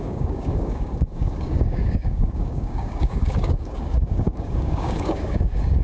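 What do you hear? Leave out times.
Wind buffeting the microphone: a loud, uneven low rumble with no engine tone in it.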